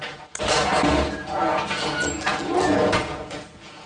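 An interior door being opened: a latch click and then a thump about a second in, followed by faint, low voices.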